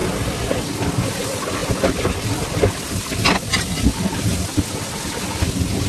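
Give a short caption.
Kitchen tap running steadily into a stainless-steel sink during hand dishwashing, with frequent sharp clinks and knocks of a glass bowl and other dishes against the sink and each other.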